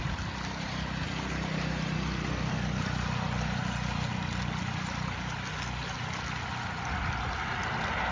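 Swollen, muddy floodwater rushing through a channel: a steady rushing with a low rumble. A motorbike passes on the road above around the middle, and a car near the end.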